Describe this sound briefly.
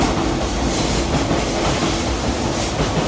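Odakyu Romancecar express trains passing through the station without stopping, with running rumble and wheel clatter.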